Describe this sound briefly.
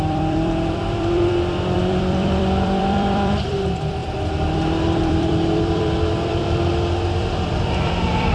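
Turbocharged four-cylinder engine of a 2006 Mitsubishi Colt Ralliart, heard from inside the cabin, pulling hard under full throttle with revs climbing.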